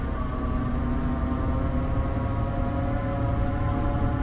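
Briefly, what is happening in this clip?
Mercedes-Benz O405 city bus heard from inside the cabin over a wheel arch.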